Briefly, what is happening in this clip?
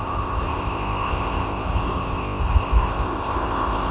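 An emergency vehicle's siren on a fast yelp.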